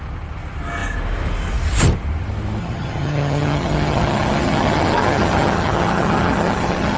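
Car engine accelerating, its pitch rising steadily over several seconds, with a sharp knock about two seconds in.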